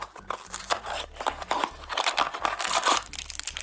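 Hands opening a small cardboard Minecraft blind box and pulling out the foil-wrapped figure inside: rustling and crinkling of card and foil, with many small clicks.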